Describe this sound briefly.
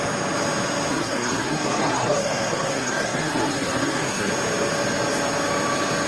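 Large Pama boring and milling machine running: a steady mechanical noise with several steady tones.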